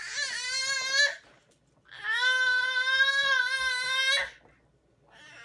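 An infant vocalizing: two long, high-pitched, drawn-out calls of about two seconds each, followed by a short, softer one near the end.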